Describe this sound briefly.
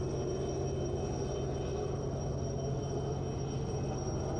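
Seaplane's propeller engines running steadily as it taxis on the water: a continuous engine drone with a thin high whine over it.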